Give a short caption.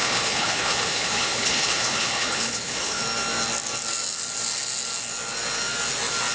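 Table saw ripping birch boards: the blade runs continuously and cuts through the wood in long passes, with short breaks between boards.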